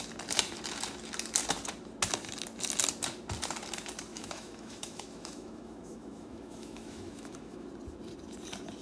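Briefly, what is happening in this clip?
Thin plastic card sleeve and hard plastic card holder crinkling and rustling as a baseball relic card is slid into them.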